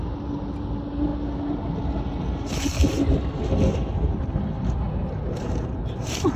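Outdoor wind rumbling on the microphone, with a steady engine hum from road traffic that fades out about a second in. A few short rustling bursts come around the middle and near the end.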